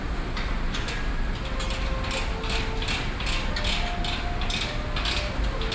Beitou Hot Springs Museum - Erection stage